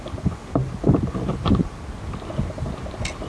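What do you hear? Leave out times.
Wind buffeting the microphone in irregular low rumbling gusts, with a few sharp clicks.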